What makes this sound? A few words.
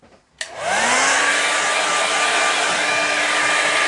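hair dryer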